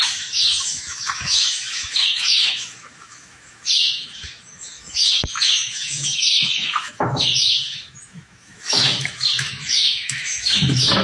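Birds chirping in short, repeated calls, two or three a second, pausing about two and a half seconds in and again about seven and a half seconds in.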